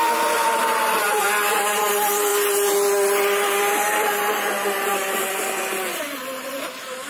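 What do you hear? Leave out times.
Electric RC speedboat's brushless motor (3650 size, 3000 KV, on a 2S LiPo) whining at speed over the hiss of water spray.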